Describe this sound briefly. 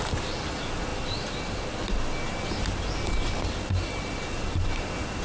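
A cat playing with a stuffed toy on foam floor mats: irregular soft thumps and light taps as the toy is flung and lands and paws come down.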